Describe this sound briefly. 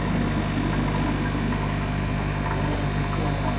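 Steady hum and hiss of aquarium equipment: air pumps driving sponge filters, with air bubbling up their lift tubes. The sound holds even throughout.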